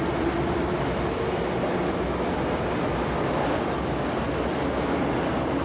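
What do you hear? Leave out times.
MTR metro train running through the station without stopping, heard from behind platform screen doors. A steady rumble of wheels and running gear, with a faint whine from the traction motors.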